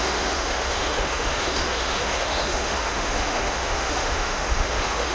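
A creek running high and fast after rain: a steady, even rush of flowing water. A few faint high chirps come about one and a half seconds in.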